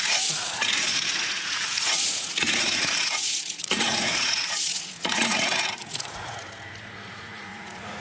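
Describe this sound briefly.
Gravel raked with a steel rake in repeated strokes, the stones scraping and clinking against the metal and each other.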